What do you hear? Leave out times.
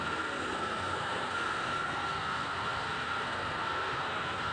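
Freefall wind rushing past a skydiver's body-mounted camera: a loud, steady rush of air.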